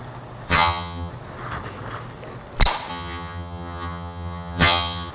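Three sharp wooden strikes about two seconds apart, each ringing briefly as it fades, from a Buddhist wooden percussion instrument struck to open the dharma talk.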